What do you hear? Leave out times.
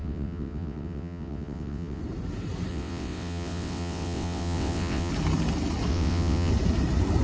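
Tunnel car wash heard from inside the car cabin: cloth mitter strips and wrap brushes rubbing and slapping over the windshield and body with running water, as a steady low rumble.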